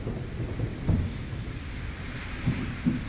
tamtamART.Taipei - Thunderstorm
Thunderstorm, Standing in the doorway, Sony PCM D50 + Soundman OKM II
中正區 (Zhongzheng), 台北市 (Taipei City), 中華民國, 23 June 2013, 16:18